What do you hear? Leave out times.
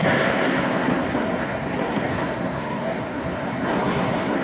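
Soft ocean waves breaking on a beach.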